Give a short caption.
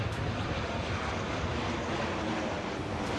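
Boeing 737-700 airliner flying low overhead on approach with its gear down, its CFM56 turbofan engines making a steady, deep jet noise.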